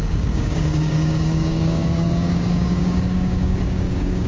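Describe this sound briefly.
Inline-four sportbike engine running at steady cruising revs, with heavy wind rush over the microphone.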